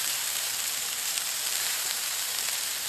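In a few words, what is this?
frying food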